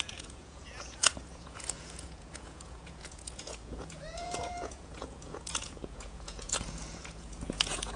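Close-up crunching and chewing of crispy fried pastry, with sharp crackles as it is torn apart and bitten. A louder rustle of the paper wrapper comes near the end.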